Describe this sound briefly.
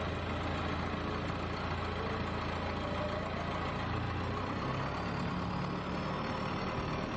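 Loader tractor's engine running steadily.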